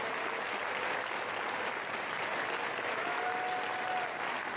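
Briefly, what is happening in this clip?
Audience applauding steadily.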